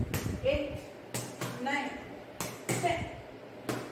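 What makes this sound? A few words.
punches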